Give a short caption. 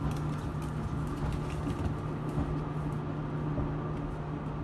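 A small chiweenie's claws pattering and clicking on a tile floor as it spins in circles chasing its tail, over a steady low hum.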